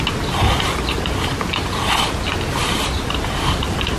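Bark Outfitters self-cleaning slicker brush with firm metal bristles being drawn through a cat's fur: repeated soft rasping strokes with small ticks.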